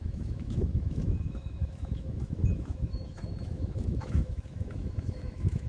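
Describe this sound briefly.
Wind buffeting the phone's microphone.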